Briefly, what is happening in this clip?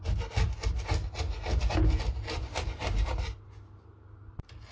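A knife saws and scrapes through the crisp baked crust of a cornmeal and spinach pie (lakror), rasping along the bottom of the metal baking pan in repeated strokes.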